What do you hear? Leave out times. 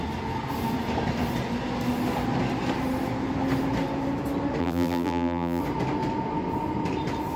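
Aerosol can of nickel spray paint hissing in a long, steady spray as it coats a rusted dog chain to refinish it.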